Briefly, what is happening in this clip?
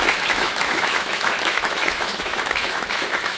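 Audience applauding.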